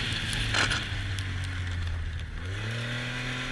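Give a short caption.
Arctic Cat four-stroke snowmobile engine running while riding a trail, its revs falling and climbing again several times as the throttle is eased off and reapplied, under a steady hiss of wind and track noise.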